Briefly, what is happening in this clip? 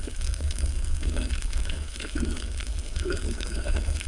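Underwater ambience: a steady, muffled low rumble of moving water, with faint scattered clicks and crackles.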